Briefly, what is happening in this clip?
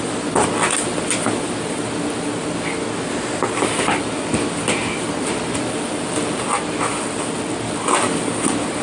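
Puzzle pieces knocking and clicking against an inset puzzle board as they are handled and pressed into place: scattered light taps, some in quick clusters, over a steady background hum.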